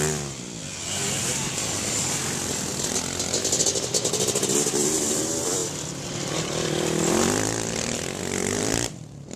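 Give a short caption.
A pack of off-road racing motorcycles revving hard through a dirt corner. Several engines overlap, and their pitch rises and falls again and again as bikes accelerate and pass one after another.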